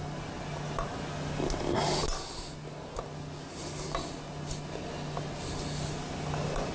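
Light metallic clicks and scrapes as a steel snap ring is worked into a motorcycle wheel hub with snap ring pliers, seating in its groove above a new wheel bearing. The sharpest click comes about two seconds in.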